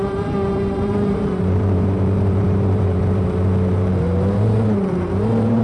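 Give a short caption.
FPV250 quadcopter's electric motors spinning 6x3-inch carbon propellers: a loud, steady whine heard from the onboard camera.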